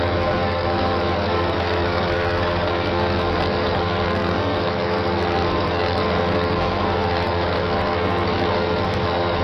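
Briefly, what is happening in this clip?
Paramotor engine and propeller running at a steady, unchanging pitch in flight; loud throughout.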